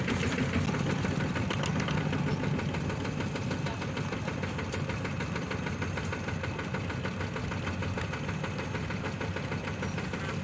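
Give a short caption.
Single-cylinder diesel engines of two-wheel walking tractors running under load as they pull rice-laden trailers, with a rapid, even beat.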